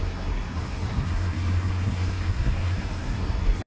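Steady low rumble of a motor vehicle running, with a few low fixed hum tones under a haze of outdoor noise, cutting off abruptly near the end.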